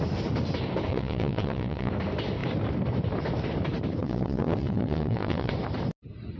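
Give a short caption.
Passenger train heard from on board while running, with wind buffeting the microphone over a loud, steady rumble.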